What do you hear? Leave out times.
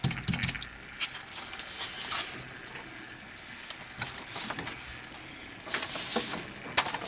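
Handling noises on a craft table: sheets of paper being lifted, shifted and rustled, with a few light knocks and taps, the rustling heaviest late on.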